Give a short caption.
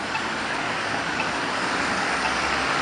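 City street traffic noise with a car driving slowly past, steady and slowly getting louder.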